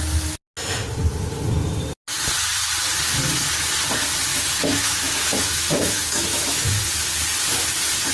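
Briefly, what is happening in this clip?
Tomato-onion masala and potatoes sizzling in oil in a kadhai, with a metal slotted spoon clinking and scraping against the pan as it stirs. The sound drops out briefly several times.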